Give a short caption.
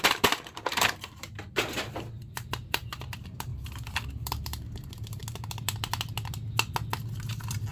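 Cardboard box and clear plastic packaging of an action figure being handled and opened, crinkling and crackling in quick runs of clicks.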